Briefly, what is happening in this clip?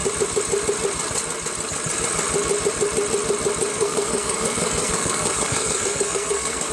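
Briggs & Stratton 13.5 hp lawn tractor engine running unevenly.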